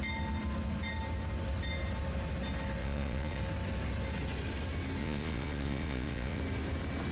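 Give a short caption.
Amtrak GE P42DC diesel locomotives passing close by.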